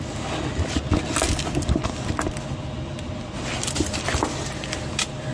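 Scattered soft crinkles and taps from hands handling a diamond painting canvas under its clear plastic cover film.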